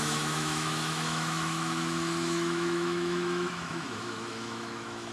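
Volkswagen Golf Mk2 race car accelerating away hard, its engine note rising steadily, dropping with a gear change about three and a half seconds in, then climbing again while fading with distance. A hiss of tyre spray on the wet road runs underneath.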